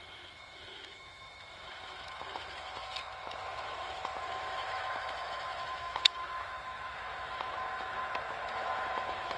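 EWS diesel locomotive hauling a train as it approaches and passes, growing steadily louder, with a steady tone running through it. A single sharp click about five and a half seconds in.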